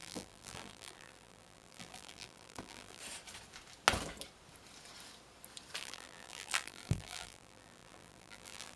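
Hay twine rustling and scraping as it is wrapped and pulled tight around a forged billhook's handle, with light scattered clicks. A sharp knock comes about halfway through and a duller thump a few seconds later.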